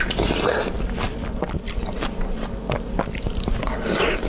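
Biting and chewing of a ripe yellow star fruit (carambola): a few sharp crunches scattered between the wet chewing.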